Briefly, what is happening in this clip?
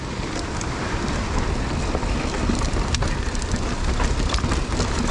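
Mountain bike rolling over a rocky dirt trail: a steady low rumble of tyres on rock and gravel, with scattered clicks and knocks from stones and the bike rattling.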